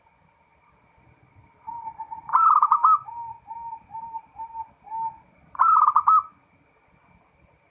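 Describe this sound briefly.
Zebra dove (perkutut) cooing.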